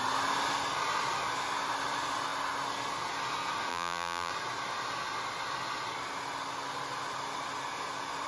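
Handheld hair dryer switched on and blowing steadily: an even rush of air over a steady motor hum.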